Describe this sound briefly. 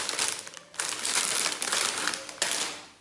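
Plastic chip packets crinkling as hands squeeze and turn them, in irregular bursts broken by a few short pauses.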